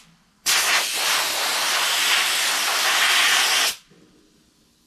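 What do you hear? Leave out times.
Pressure-pot sandblaster nozzle blasting abrasive at steel plate, a steady hiss of air and sand.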